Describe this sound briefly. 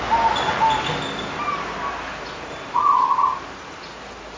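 Zebra dove (perkutut) cooing.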